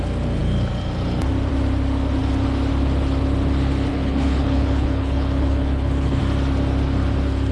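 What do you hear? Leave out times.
Motorboat engine running steadily.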